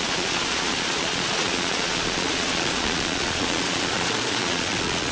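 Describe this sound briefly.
Steady rush of a tall, narrow waterfall plunging down a cliff, an even hiss of falling water that comes in suddenly and holds without change.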